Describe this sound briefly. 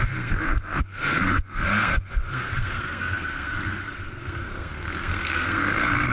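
KTM 250 SX-F four-stroke single-cylinder motocross engine being revved up and cut back again and again through a fast lap, heard from a helmet-mounted camera.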